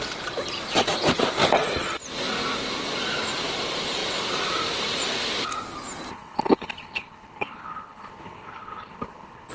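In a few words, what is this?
clicks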